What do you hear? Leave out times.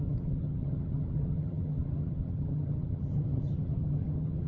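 Steady low rumble of an Airbus A330-300 in flight, engine and airflow noise heard inside the passenger cabin.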